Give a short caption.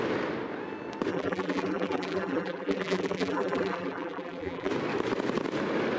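Aerial fireworks display: a continuous run of shell bursts with crackling stars.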